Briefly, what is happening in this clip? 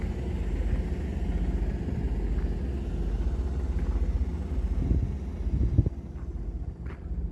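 Natural-gas engine of a Mercedes-Benz Econic 2628G sludge and vacuum truck running steadily at idle.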